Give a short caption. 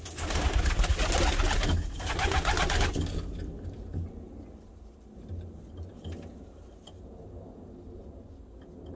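Domestic pigeons cooing low in the loft.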